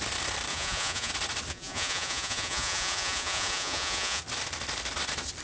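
Plastic-gloved hand rubbing over small wooden pieces: a faint, steady crackly rustling of the thin plastic glove against the wood, broken by two brief pauses.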